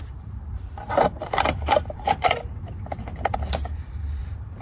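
Black plastic cover being fitted onto an Auxbeam relay/fuse box: a quick run of sharp plastic clicks and rattles about a second in, lasting about a second and a half, then a few lighter ticks.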